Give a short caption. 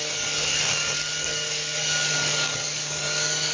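Corded electric string trimmer running with zip ties fitted in place of trimmer line: a steady motor whine, wavering a little in pitch, over the hiss of the ties whipping through long grass.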